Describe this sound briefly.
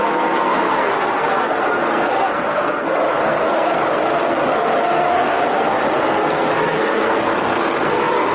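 Honda Pro-kart's four-stroke engine idling on the grid.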